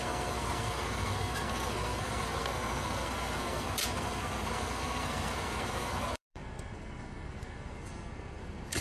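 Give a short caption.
Diesel engine of a semi truck idling with a steady low running sound.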